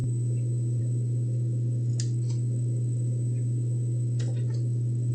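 Dell E2420H monitor's control buttons being pressed: two clicks, one about halfway through and one near the end, each followed by a fainter click as the button comes back up. A steady low hum runs underneath.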